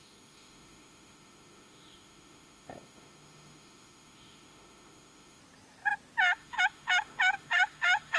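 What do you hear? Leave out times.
Hen turkey yelps on a turkey call, loud and close, in three runs.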